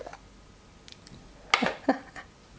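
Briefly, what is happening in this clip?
Plastic cosmetics jar (Tony Moly Panda's Dream cleanser) being opened by hand: a few light clicks.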